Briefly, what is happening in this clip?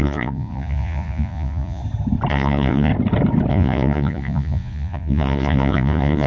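Scuba diver breathing underwater through a regulator.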